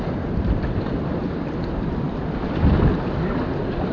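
Whitewater rapid rushing steadily around a packraft on a river running at about 1600 cfs, mixed with wind buffeting the microphone. There is a brief louder low rush about three seconds in.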